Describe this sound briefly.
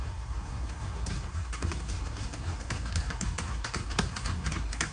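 Screws being driven into a shotgun's wooden fore end to hold down the fore-end iron.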